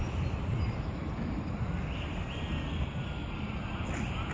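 Uneven low rumble of wind on the microphone over a faint open-air background, with no clear engine or motor sound.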